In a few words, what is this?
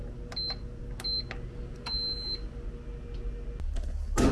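water tap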